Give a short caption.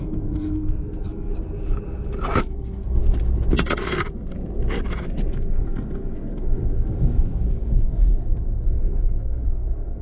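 Steady low rumble of a moving Amtrak passenger train heard from inside the coach.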